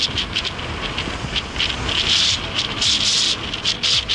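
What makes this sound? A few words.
tyres in snow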